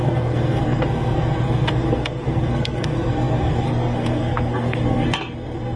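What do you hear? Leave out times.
Kitchen range hood fan running with a steady hum.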